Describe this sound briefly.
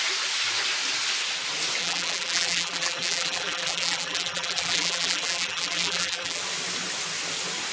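Running water of a rocky forest stream rushing over stones, a steady rush.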